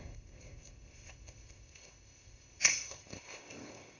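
A wire cutter snipping through a wire-cored artificial flower stem: one sharp snip nearly three seconds in, with a few fainter clicks after it. Faint rustling of stems and leaves being handled runs underneath.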